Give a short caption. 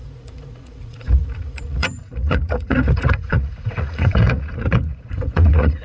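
A low steady hum.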